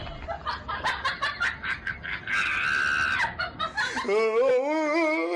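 Human voice sounds: a string of short laughing bursts, then a high held scream about two seconds in, then a wavering, warbling laugh near the end.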